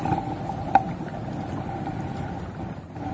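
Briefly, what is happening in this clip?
Steady rush of flowing spillway water.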